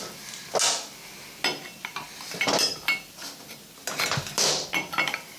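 Scattered sharp metal clinks and taps as a pulley puller and hand tools knock against a cast-iron water pump pulley while the puller is set up, about half a dozen clinks spaced unevenly.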